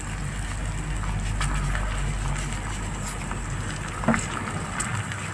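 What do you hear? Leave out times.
Shelled broad beans and onion sizzling steadily in oil in a frying pan as their water cooks out, with a couple of faint clicks.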